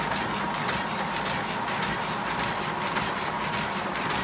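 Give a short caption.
Heidelberg GTO 46 sheet-fed offset press running at speed: a steady, rapid, even clatter of clicks over a constant high hum.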